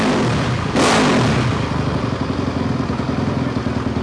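2009 Honda CRF450R's fuel-injected single-cylinder four-stroke engine blipped twice on the stand, the revs jumping up sharply and falling back each time, at the start and again about a second in, then idling steadily. The blips test throttle response for the controller's accelerator-pump (green-blue) fuel setting.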